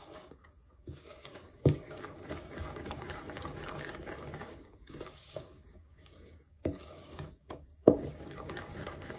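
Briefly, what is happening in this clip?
A spoon stirring thick fritter batter in a plastic bowl to work out the floury lumps: wet scraping and squelching in stop-start strokes, with a few sharp knocks of the spoon against the bowl.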